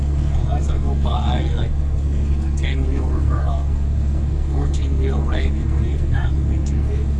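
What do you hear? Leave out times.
Tractor engine running steadily while pulling a hay rake, heard from inside the cab as a deep, even drone.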